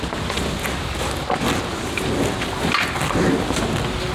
Burg-Reuland, Belgien - Herd of cows on a meadow
Eine größere Herde von Kühen auf einer Wiese. Der Klang ihrer Münder und des Atmens nahe den Mikrofonen. Nach der Hälfte der Aufnahme ist ein Fahrradfahrer zu hören, der auf der asphaltierten Wegstecke vorbeifährt.
Im Hintergrund Verkehrsgeräusche der Bundesstraße.
A larger herd of cows on a meadow. The sound of there mouthes and breathing nearby the microphons. After the middle of the recording the sound of a cyclist passing by on the asphalted bicycle trail.
Luxembourg